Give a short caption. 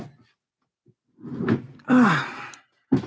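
Dull thumps and handling noises from a bubble-wrapped package being moved and set down, in three short bursts.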